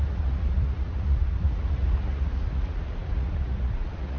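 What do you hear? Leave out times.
Small waves washing steadily on a shallow, flat shore, with wind buffeting the microphone in gusts.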